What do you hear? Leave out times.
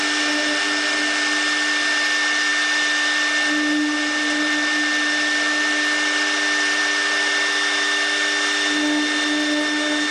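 Air-cooled spindle of a CNC router running at high speed with a steady whine while its cutter mills a metal plate, with cutting noise over the whine.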